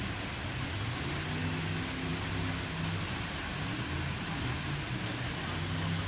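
Steady rushing of turbulent whitewater, with a jet boat's engine droning low underneath, its pitch shifting a little as the boat manoeuvres.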